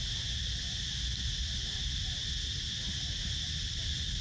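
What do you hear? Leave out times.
Steady high-pitched drone of insects in the trees, with an irregular low rumble underneath.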